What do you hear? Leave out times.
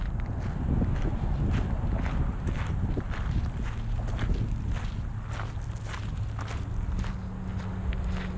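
Wind rumbling on the camera microphone, mixed with road traffic noise and a passing vehicle's hum.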